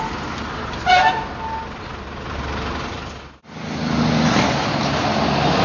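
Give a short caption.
Cummins 4BT turbo-diesel in a JAC 1063 truck pulling through the gears, its Holset HX30W turbo, grooved ('pente' work) to make it sing, whistling over the engine.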